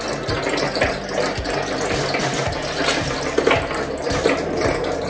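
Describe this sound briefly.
Glass marbles rolling and clattering down a wooden ramp studded with pegs: a steady rolling rumble with many scattered clicks as they hit the pegs.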